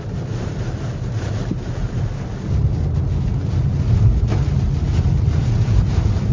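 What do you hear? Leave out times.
Steady rush of wind and heavy rain with a low road rumble, heard from inside a car driving through the storm.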